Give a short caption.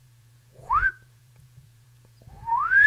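Ultem top cap squeaking as it is spun and pushed down onto a TM24 atomizer.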